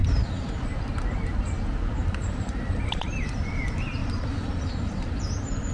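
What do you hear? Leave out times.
Birds chirping in short scattered calls over a steady low outdoor background.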